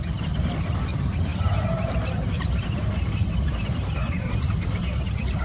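Insects buzzing, with a steady high whine that pulses. A few short high chirps sound over it, and there is a low rumble underneath.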